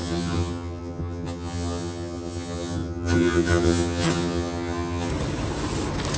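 Stiff push broom scraping across a wooden trailer deck, sweeping broken breeze-block rubble off the edge in repeated strokes. A steady engine hum runs underneath.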